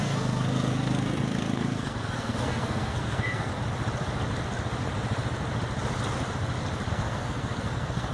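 An ATV engine running as it churns through a fast-flowing creek, fading out about two seconds in and leaving the steady rush of the creek's rapids.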